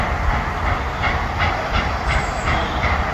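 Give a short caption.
Fairburn 2-6-4 tank steam locomotive working towards the listener, its exhaust beating in an even rhythm over a constant hiss of steam.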